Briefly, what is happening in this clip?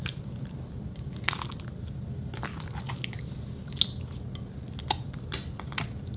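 Hands squishing and kneading a large mass of mixed slime in a glass bowl: irregular wet clicks and pops, over a steady low hum.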